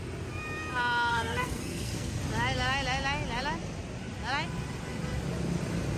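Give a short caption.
Persian cat meowing several times in short rising and falling calls, over a steady low traffic rumble.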